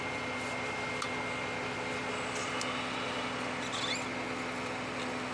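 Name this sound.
gas burner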